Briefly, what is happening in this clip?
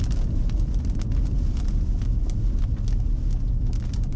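Strong wind rumbling loudly around a vehicle, with raindrops striking the glass and body as scattered sharp ticks.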